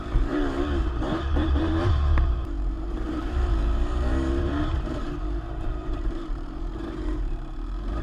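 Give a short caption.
Dirt bike engine running on a trail ride, its pitch climbing and dropping again and again as the throttle is opened and closed.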